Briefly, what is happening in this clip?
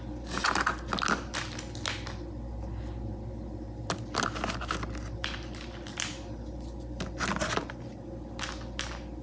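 Plastic toy animals and dinosaurs being handled in a cardboard box: scattered clacks and knocks as they are picked up and set down.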